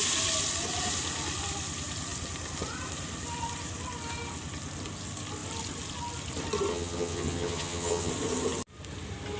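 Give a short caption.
Oil and food sizzling in an aluminium pot over a wood fire, a steady high hiss.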